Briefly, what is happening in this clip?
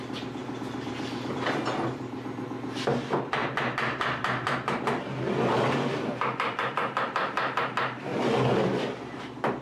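Hammer blows on a wooden 2x4 frame, some single and some in quick runs, over a steady mechanical hum.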